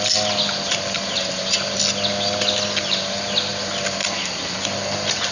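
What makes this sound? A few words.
knocks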